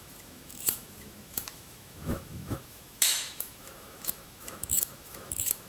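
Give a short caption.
Steel barber scissors snipping right at a microphone's furry windscreen: many short, crisp snips at an irregular, unhurried pace.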